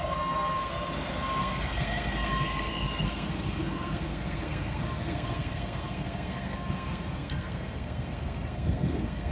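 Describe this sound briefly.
Passenger train rolling slowly past at close range, coaches first.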